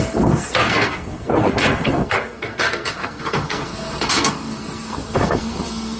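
A Caterpillar tracked excavator working, its engine running under a string of sharp metallic clanks and scrapes as the bucket digs into dry, hard soil. The clanks come thick through the middle, with the loudest one a little past halfway.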